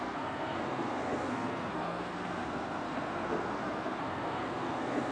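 Steady, even rush of outdoor background noise with no single source standing out.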